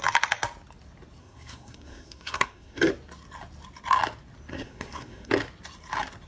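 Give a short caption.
A person biting into a block of clear hard ice and chewing the pieces: a steady run of sharp cracks and crunches.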